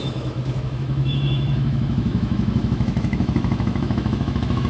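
An engine running steadily with a low, fast-pulsing drone that grows louder over the first second or two and then holds.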